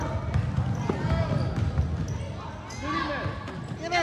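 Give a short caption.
A basketball being dribbled on a hardwood gym floor during a youth game.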